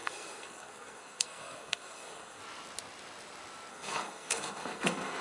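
A few sharp ticks and crackles from a wood fire burning in a stove, then, from about three and a half seconds in, rough scraping and rustling as a wooden stick works against the stove's metal top, loudest just before the end.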